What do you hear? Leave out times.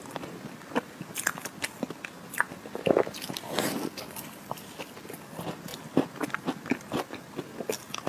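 Close-miked eating of chocolate Oreo cake: repeated big bites and chewing, with scattered short clicks and crackles from the cake and crumbs.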